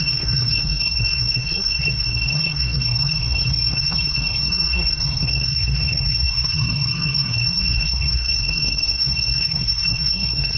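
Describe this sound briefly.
A steady, unbroken high-pitched whine, one tone with its overtones, over a low rumble.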